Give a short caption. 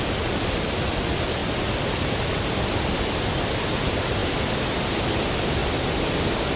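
Steady background hiss of a field recording, even throughout, with no knocks or calls standing out.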